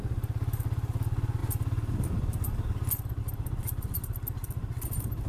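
Motorcycle engine running at a steady, even pace while riding a bumpy dirt track, with scattered small clicks and rattles from the ride.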